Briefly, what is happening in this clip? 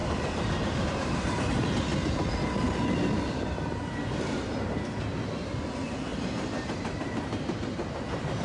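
Double-stack intermodal freight train passing close by: a steady rumble and clatter of steel wheels on the rails as the loaded container cars roll past, with thin wheel squeals coming and going.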